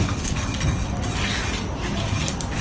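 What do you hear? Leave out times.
Whole coriander and cumin seeds and dried red chillies being stirred with a silicone spatula in a hot, dry nonstick frying pan as they are dry-roasted. The sound is a faint, irregular scraping and rattling of the seeds across the pan.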